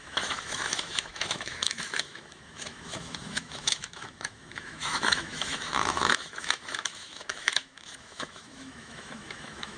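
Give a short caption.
Pages of a glossy sales catalogue being riffled and turned by hand: a run of quick paper swishes and flaps.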